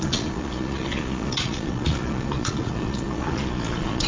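A person chewing food with the mouth closed, faint, with a handful of short, soft wet mouth clicks.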